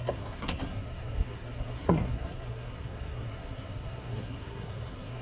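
A few light metal clicks and knocks as an air compressor's cylinder is worked down over the piston and its new rings, with two sharper knocks under a second in and about two seconds in, over a steady low hum.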